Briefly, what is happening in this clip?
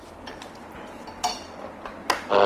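A few light clicks and knocks as a Toshiba RT2130 radio-cassette recorder is handled.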